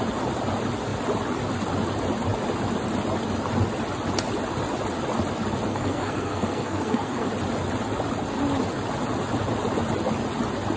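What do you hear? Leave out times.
Small rocky forest stream running steadily, water trickling and splashing over a little cascade in an even wash.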